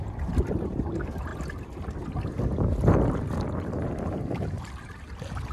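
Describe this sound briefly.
Water splashing and lapping against the hull of a Galaxy Supernova pedal fishing kayak under way, with wind on the microphone.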